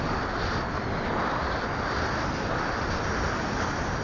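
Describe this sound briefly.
Onboard sound of a HobbyKing Skyfun RC plane in flight: steady rushing wind noise over the aircraft's microphone, with a faint high whine from its electric motor and propeller that wavers in pitch.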